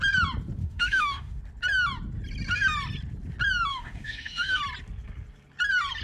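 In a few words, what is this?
seagull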